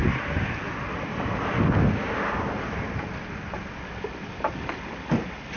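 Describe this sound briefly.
Outdoor ambience with scattered sharp clicks.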